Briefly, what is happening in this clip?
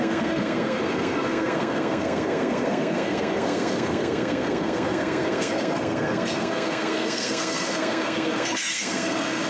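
Covered hopper cars of a long grain train rolling past: the steady, loud rumble and clatter of steel wheels on the rails, with a steady tone running through it.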